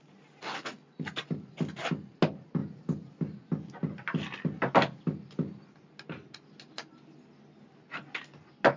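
Clicks and knocks from a yellow plastic-bodied DeWalt angle grinder, its cord and a screwdriver being handled and set down on a wooden plank. There is a quick run of knocks through the first half, then a few scattered clicks.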